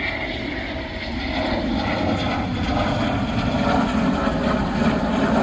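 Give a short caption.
Military fighter jet flying past.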